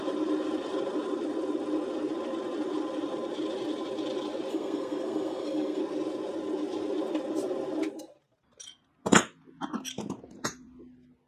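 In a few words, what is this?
drill press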